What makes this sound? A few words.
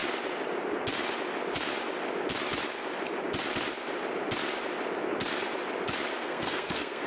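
rifle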